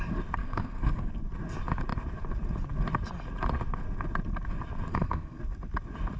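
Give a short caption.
Wind rumbling on the microphone, with frequent clicks and knocks from a baitcasting reel being handled and cranked.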